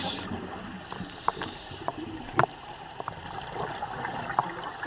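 Underwater sound around a scuba diver: a steady hiss and bubbling from exhaled regulator bubbles, with scattered sharp clicks. A faint high beep sounds about once a second, four times, through the first four seconds.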